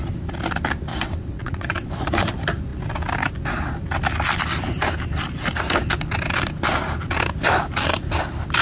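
Scissors cutting printed sublimation transfer paper, a quiet run of short, irregular snips as the excess edge is trimmed away.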